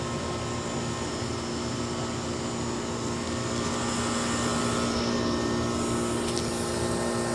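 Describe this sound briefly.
Goodman heat pump outdoor unit running: a steady hum from its compressor and condenser fan.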